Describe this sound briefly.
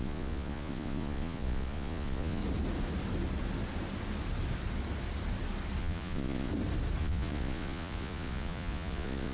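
Thunder rumbling over steady rain.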